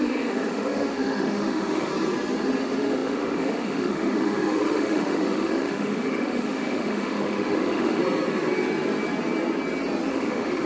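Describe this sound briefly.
Kirby G5 upright vacuum running with its carpet shampoo system attached: a steady, loud motor drone with a thin high whine. The drone wavers slightly in level as it works the rug. With the shampoo tank hooked where the bag normally goes, the motor acts as a blower that foams the shampoo into the carpet while the brush agitates it.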